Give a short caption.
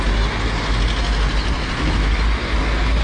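Road traffic.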